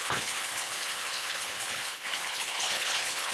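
Pork pieces sizzling in oil in a hot wok with oyster sauce, a steady frying hiss. A single sharp click sounds about a third of a second in.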